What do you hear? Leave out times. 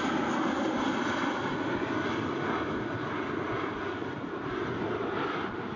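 Airbus A320-232's two IAE V2500 turbofan engines at takeoff thrust as the airliner climbs past.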